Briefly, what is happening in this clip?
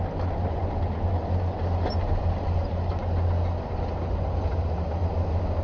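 Diesel engine of heavy earthmoving machinery running steadily under load, a deep, even drone with no pauses.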